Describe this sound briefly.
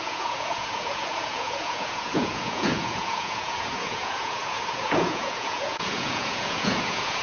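Large horizontal band sawmill running with its blade cutting through a big log.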